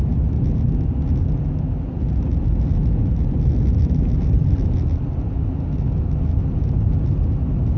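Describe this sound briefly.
Steady low road and engine rumble heard inside a moving car's cabin, its winter tyres running on an icy, snow-covered highway.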